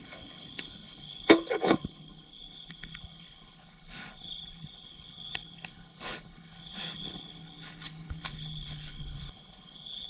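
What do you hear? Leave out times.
Insects chirping in a steady repeating pattern over a continuous high whine.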